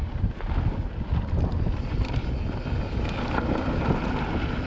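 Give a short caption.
Mountain bike rolling fast down a dirt singletrack: knobby tyres crunching over dirt and rocks, with the bike rattling over bumps and wind buffeting the camera microphone.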